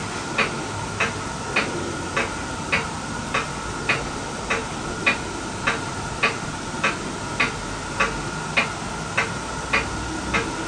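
A clock ticking faintly and evenly, a little under two ticks a second, over a faint steady tone.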